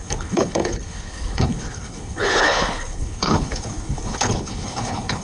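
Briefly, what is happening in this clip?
Landing net with a just-caught trout being brought into a canoe: a run of sharp knocks and clatter against the hull and gear.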